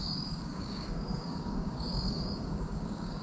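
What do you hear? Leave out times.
Woodland ambience: short high chirps repeat steadily throughout, over a low rumble, with a few brief rustles.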